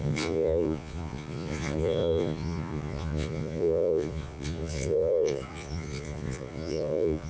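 Domestic racing pigeons cooing: five low coos, each rising and falling, spaced a second or two apart, with a few faint clicks between them.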